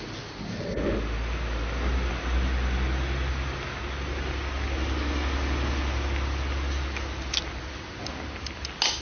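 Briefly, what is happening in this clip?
Aluminium Bialetti moka pot on a gas canister stove: a sharp click.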